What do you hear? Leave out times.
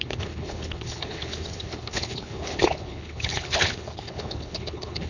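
Irregular rustling and crackling in grass on a pond bank as someone moves and handles things by hand.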